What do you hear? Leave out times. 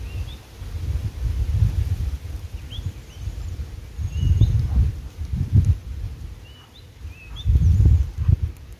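Small birds chirping again and again in short high calls.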